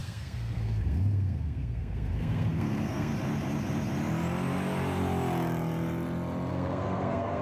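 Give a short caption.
Twin-turbo LS V8 of a Ford Cortina drag car revving hard through a burnout, its rear tyres spinning, with the engine pitch rising and falling several times.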